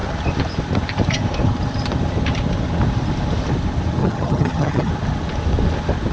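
Wind buffeting the microphone over water rushing and splashing along the bow of a Pacific Seacraft Dana 24 sailboat under way, with a faint steady tone beneath.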